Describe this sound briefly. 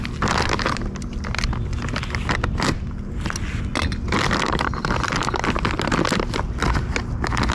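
Plastic packaging bag crinkling and a cardboard box being handled, with irregular rustles, crackles and light taps as a part is unpacked.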